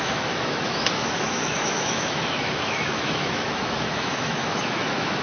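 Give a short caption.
Steady outdoor ambience: a constant rushing noise.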